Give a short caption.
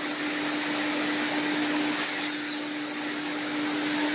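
Wood hammer mill running with its blower fan and cyclone separator: a loud, steady rush of air and grinding noise over a constant hum.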